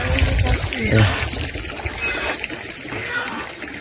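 A short spoken exclamation, 'ayu', about a second in, over a faint steady rushing noise.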